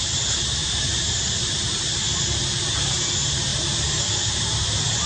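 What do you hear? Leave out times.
Steady high-pitched chorus of insects, crickets or cicadas, buzzing without a break, over a low rumble, with a few faint ticks.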